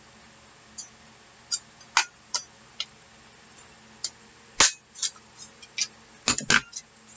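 Handheld plastic scallop paper punch snapping through cardstock: several sharp clicks a second or two apart, the loudest about five seconds in and a close pair near the end, with lighter ticks between.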